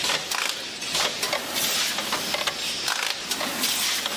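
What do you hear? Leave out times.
Leepack RT-110 ten-station automatic pouch-packing machine running: a continuous, busy metal clatter of many irregular clicks and knocks over a steady mechanical noise.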